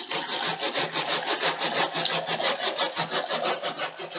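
A sponge scrubbing the deep fryer's wire-mesh basket, back and forth in quick strokes, about six a second, like rasping.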